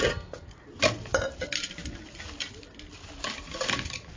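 Thin plastic bag rustling and crinkling as fresh fish are emptied from it into a metal pot, with irregular light knocks and clatters of the pot.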